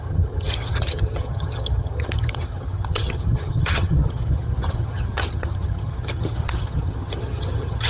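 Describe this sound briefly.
Footsteps on dry leaf litter and twigs: irregular crunches and snaps as a person walks through woodland, over a steady low rumble on the microphone.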